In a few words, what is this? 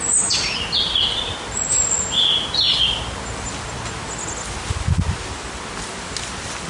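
bird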